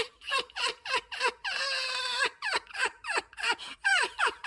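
A very high-pitched, child-like voice making a quick run of short falling syllables, about four a second, with one longer held note about two seconds in.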